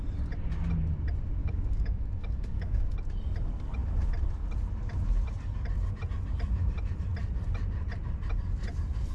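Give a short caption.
Engine and road noise heard inside the cab of a moving RV: a steady low drone that shifts a little as the vehicle drives along city streets.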